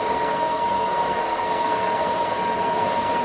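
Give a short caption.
Metal lathe running steadily with a constant high whine while its single-point tool, power-fed along the leadscrew, takes a ten-thou threading pass on a shaft.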